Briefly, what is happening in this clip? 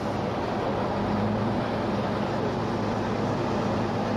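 Tatra 8x8 trial truck's diesel engine running under load.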